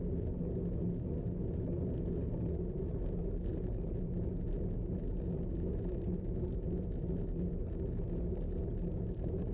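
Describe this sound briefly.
Steady, loud low rumble of wind buffeting and tyre noise from a cyclocross bike being ridden over rough ground, with a constant low hum throughout.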